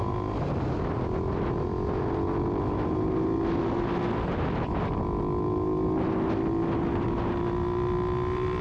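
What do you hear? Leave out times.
Motorcycle engine running at low speed with a steady hum.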